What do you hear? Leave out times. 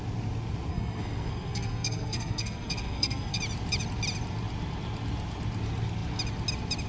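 Red-wattled lapwing calling in repeated bouts of quick, sharp, ringing notes, some bouts ending in a short falling note, over a steady low hum.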